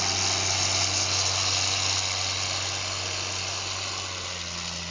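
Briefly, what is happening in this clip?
Heavy diesel farm machinery at work in a maize silage harvest, the engine running steadily under a broad rushing noise.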